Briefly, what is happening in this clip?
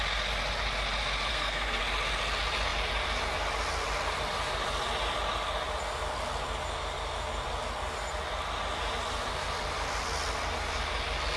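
Union Pacific rotary snowplow train working through deep snow: heavy diesel engines and the blower running with a dense, rushing noise.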